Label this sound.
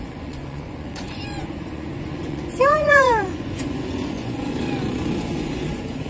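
cat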